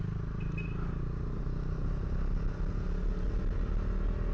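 Motorcycle engine running under way, with wind rushing over the microphone; the engine gets gradually louder from about a second in.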